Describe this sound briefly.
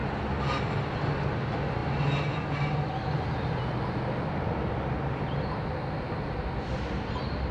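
Modern low-floor electric trams (Alstom Citadis and Bombardier Flexity) running past on the rails.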